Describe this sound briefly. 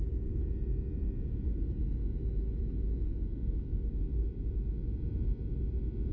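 Boeing 737-800 rolling on the runway, heard inside the cabin by the wing: a loud, steady deep rumble from its CFM56-7B engines and wheels, with faint steady engine tones above it.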